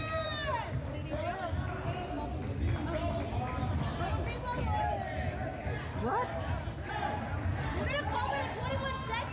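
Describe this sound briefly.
Sounds of a basketball game in a gym: a basketball bouncing on the hardwood court, with sneaker squeaks and players and spectators calling out throughout.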